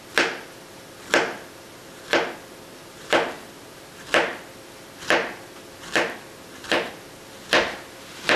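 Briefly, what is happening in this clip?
Knife slicing through a peeled banana and clicking against a marble board.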